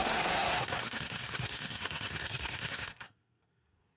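Pneumatic impact wrench hammering on a truck wheel nut. It starts with a brief whine, runs for about three seconds and then cuts off suddenly.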